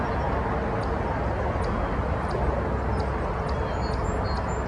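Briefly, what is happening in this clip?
Steady outdoor background of a field edge in spring: an even rumble and hiss.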